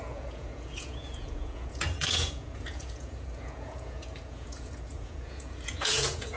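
Hands handling a deboned raw chicken on a plastic cutting board, near-silent except for two brief soft handling noises, one about two seconds in and a quieter one near the end.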